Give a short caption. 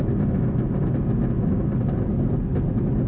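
2022 Camaro ZL1's supercharged 6.2 L V8 heard from inside the cabin through an H-pipe catback exhaust.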